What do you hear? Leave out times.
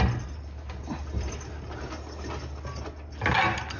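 Ratchet wrench backing off and retightening the threaded bushing on a 1961–66 Thunderbird upper control arm shaft.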